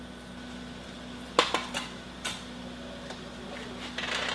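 Metal clicks and knocks from the AGS-17 grenade launcher's steel tripod as its legs and locking levers are worked: one sharp click about one and a half seconds in, a few lighter clicks just after, then a rustling scrape near the end.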